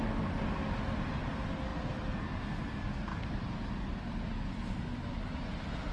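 Steady low rumble of vehicle noise, with a faint engine hum running through it.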